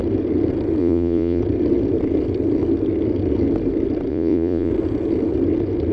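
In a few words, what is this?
vehicle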